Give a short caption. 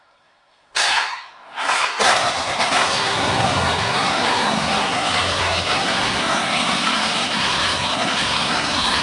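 2008 Harley-Davidson Softail Deluxe's Twin Cam 96B V-twin, fitted with Vance & Hines pipes, being started: a click.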